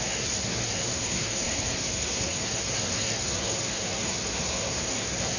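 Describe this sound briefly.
Heavy ocean surf breaking on rocks and a beach: a steady, continuous rushing of water.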